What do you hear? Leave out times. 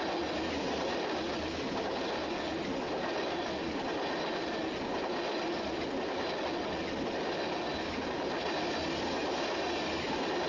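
Tank cars of a freight oil train rolling past at speed: a steady rumble of steel wheels on rail, with a clickety-clack over the rail joints.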